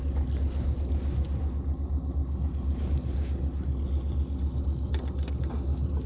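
A boat engine running steadily at idle, a low, evenly pulsing rumble.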